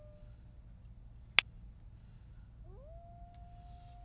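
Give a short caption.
Wolves howling.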